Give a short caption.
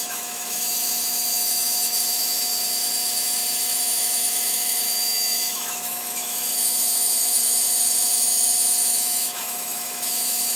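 Bandsaw with a dull quarter-inch blade cutting the profile of an epoxy-laminated longbow blank.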